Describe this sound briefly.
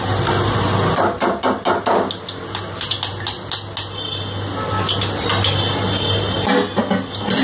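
Metal utensils clinking and knocking against a steel frying pan of hot oil while boondi is fried.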